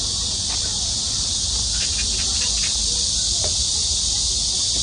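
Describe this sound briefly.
Dense chorus of insects making a steady, high-pitched hiss, with a low rumble beneath it.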